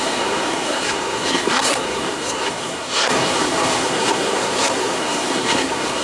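Shoes scuffing and stepping on a carpeted floor: a few brief, sharp scrapes and thuds, the loudest about one and a half, two and a half and four and a half seconds in, over a steady hiss.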